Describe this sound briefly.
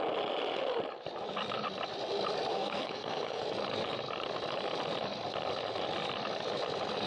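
Battery-powered Plarail toy train running on plastic track, heard from on board.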